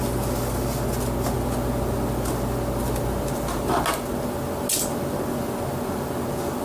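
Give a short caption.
Handling a laptop's hard plastic case.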